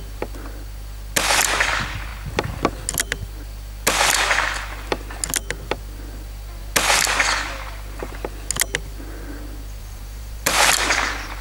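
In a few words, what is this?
rifle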